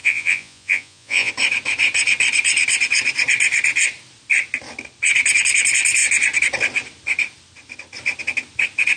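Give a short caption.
Felt-tip marker rubbing on sketchbook paper in rapid back-and-forth strokes, filling in a solid black area. It comes in several runs with short pauses and is faint.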